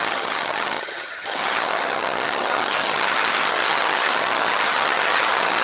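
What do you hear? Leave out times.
Steady rush of wind over a camera mounted on the nose of a fast-flying radio-controlled model aircraft.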